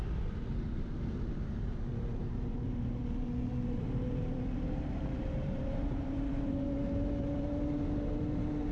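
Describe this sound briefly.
The 2023 Nissan Z Proto's twin-turbo 3.0-litre V6, with catless downpipes and a full 3-inch exhaust, heard from inside the cabin accelerating.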